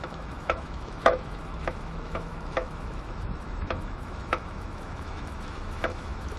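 A metal spatula knocking and scraping against a frying pan as a thick chilli with rice is stirred, giving irregular sharp clicks about one every half second to second and a half, over a steady low rumble.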